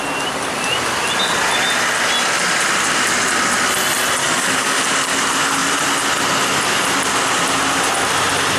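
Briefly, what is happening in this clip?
Hooves of many horses walking on an asphalt street, blending into a steady dense wash of noise.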